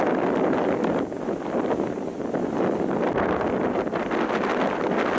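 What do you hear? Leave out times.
Storm wind buffeting the microphone over the steady rush of heavy surf breaking and washing up a sandy beach, rising and falling with the gusts.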